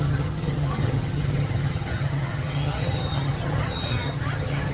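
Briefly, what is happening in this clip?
Busy market ambience: a steady low rumble under indistinct voices of people talking.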